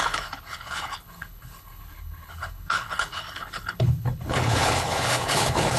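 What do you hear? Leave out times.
Hard plastic toy-food pieces clicking and tapping together as they are handled and pulled out of a thin clear plastic blister tray.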